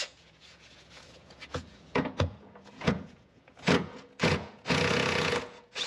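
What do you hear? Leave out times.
Cordless impact wrench run in a series of short bursts, loosening the 12 mm bolts of a rear sway bar bushing bracket.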